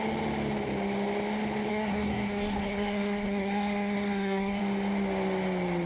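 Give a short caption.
Light Super Stock pulling tractor's turbocharged diesel engine under full load during a pull, heard from the driver's seat.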